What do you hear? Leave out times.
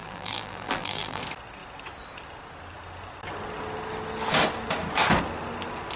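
Small hand ratchet with a Torx bit clicking in short runs as T25 bolts are backed out of a transmission cover.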